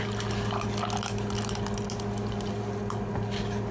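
Cola poured from a plastic bottle into a glass of ice: scattered small clicks and crackles of ice and fizz over a faint steady hum.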